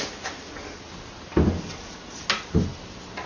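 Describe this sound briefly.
Scattered wooden knocks and clunks as a wooden slat is handled against the hanging wooden balls and plywood base of a pendulum wave machine.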